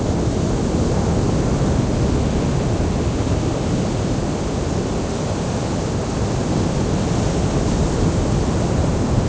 Playa Zipolite
Strong waves on the beach of Zipolite, estado de Oaxaca, Mexico. About 50m away from the sea.
2 x Primo EM272
beach, coast, field-recording, mexico, oaxaca, ocean, playa, sea, seaside, waves, zipolite